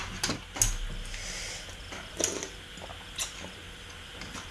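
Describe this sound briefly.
Metal spoons and forks clinking and scraping against ceramic soup bowls during eating: scattered sharp clicks.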